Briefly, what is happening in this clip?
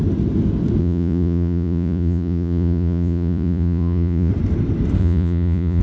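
Cabin of a Boeing 737 during the landing rollout: a loud, steady low rumble of the jet's engines and wheels on the runway.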